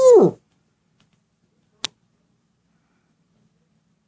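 A young female Eurasian eagle-owl ends a greeting call, the kind she makes on meeting her owner after an absence. The call rises and then drops steeply in pitch, cutting off about half a second in. A single sharp click comes about two seconds in.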